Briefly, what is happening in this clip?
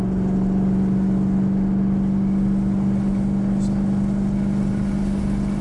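2014 Dodge Challenger R/T's 5.7-litre Hemi V8, straight-piped with catalytic converters only and no mufflers or resonators, heard from inside the cabin with the windows down. The engine pulls up through the gears of its six-speed manual.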